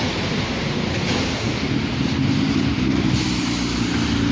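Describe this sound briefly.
Scania city bus idling at a stop, its engine humming steadily, over a constant hiss of rain and wet traffic.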